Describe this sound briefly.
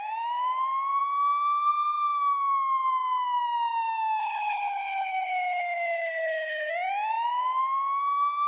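Police car siren wailing.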